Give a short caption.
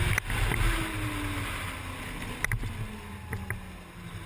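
Arctic Cat snowmobile engine running under way.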